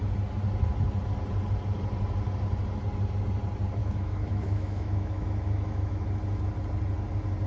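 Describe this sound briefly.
Vehicle engine idling.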